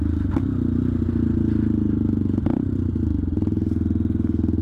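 Benelli TNT 125's single-cylinder engine running under way as the motorcycle is ridden, holding a steady engine speed, with a couple of faint knocks.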